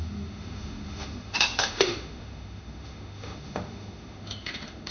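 Kitchen utensils and dishes clinking: two sharp clinks about two seconds in, then a quicker run of lighter clinks near the end.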